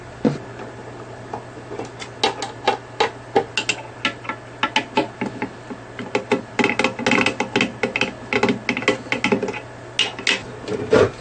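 Screws being backed out of a mixing desk's sheet-metal bottom panel with a hand screwdriver: a long run of quick clicks, taps and small metallic rattles. A few louder knocks come near the end as the metal panel is lifted off.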